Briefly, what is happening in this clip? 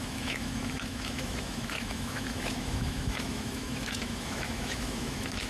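Scattered light clicks and taps from gloved hands handling a rocket motor propellant grain and parts on a workbench, at irregular intervals, over a steady low hum.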